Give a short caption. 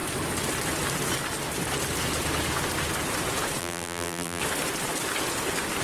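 Heavy rain pouring down in a steady, even hiss of drops.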